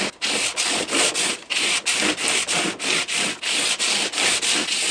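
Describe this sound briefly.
Hand fret file scraping in quick strokes across the nickel frets of a maple guitar neck, knocking down high spots in a fret dress.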